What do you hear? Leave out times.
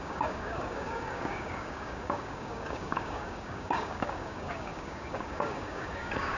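Tennis rackets striking the ball during a rally.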